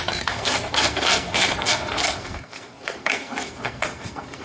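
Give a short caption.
Hands fitting the fuel rail and plastic injector wiring harness on an intake manifold.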